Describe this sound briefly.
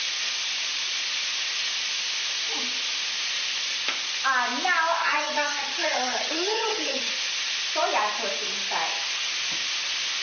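Sliced daikon radish and cucumber frying in oil in a hot wok with a steady sizzling hiss, while a wooden spatula stirs and knocks against the pan now and then.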